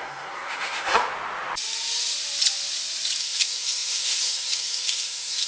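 Plastic bench scraper pressing through soft dough and scraping against a plastic cutting board, in a series of short strokes.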